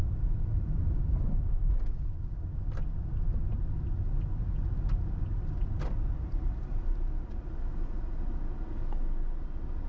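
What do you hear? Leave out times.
Car driving on a rough, worn road, heard from inside the cabin: a steady low rumble of engine and tyres, with a few short knocks and clicks.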